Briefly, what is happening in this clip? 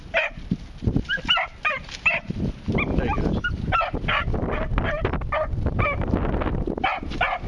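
Beagle pups barking in repeated runs of short, high yips, the voice of young hounds working a scent in brush.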